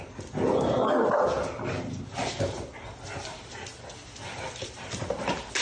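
A dog barking and vocalising, loudest about half a second in, followed by quieter sounds and two sharp knocks near the end.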